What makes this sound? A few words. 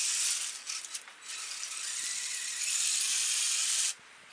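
RC car motor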